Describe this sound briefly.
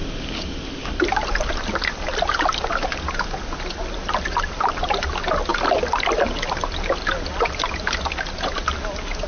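Small waves lapping and trickling against a lake shore in quick, irregular little splashes.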